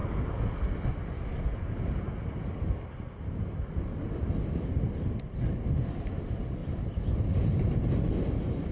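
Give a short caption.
Wind buffeting an action camera's microphone while riding along a road at speed.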